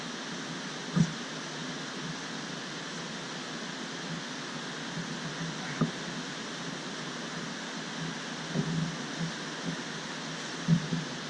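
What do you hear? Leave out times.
Steady rushing of water spilling through dam gates. It is broken by a handful of short knocks and thumps.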